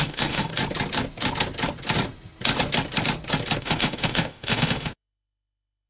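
Typewriter keys being struck in a rapid run of clacks, with a brief pause about halfway and one sharper strike as it resumes; the typing cuts off suddenly about four and a half seconds in.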